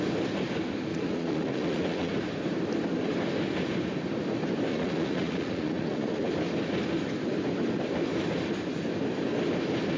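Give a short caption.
Freight train of tank cars rolling past: a steady rumble of the cars with repeated clacking of wheels over the rail joints.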